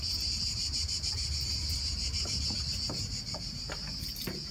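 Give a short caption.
Insects chirring in a steady, high, pulsing drone.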